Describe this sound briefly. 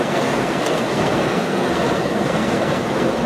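Wind blowing over the microphone outdoors, a steady rushing noise with no let-up.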